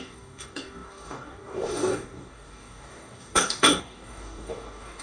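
Tableware clinking at a meal table: spoons and bowls knocking lightly, with two sharp clinks close together a little past halfway.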